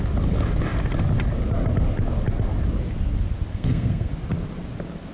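Players running on a court and a basketball bouncing: a string of sharp knocks, thickest about one and a half to two and a half seconds in, over a low rumble that fades near the end.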